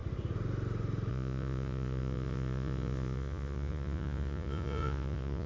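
Motorcycle engine running steadily at riding speed, heard from the rider's own bike as a dense low exhaust pulse, with road and traffic noise. A brief high tone sounds about five seconds in.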